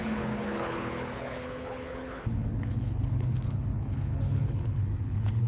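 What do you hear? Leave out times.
Car engines.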